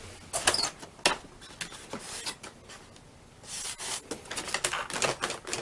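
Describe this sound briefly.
Hands working at a foam RC-plane rudder.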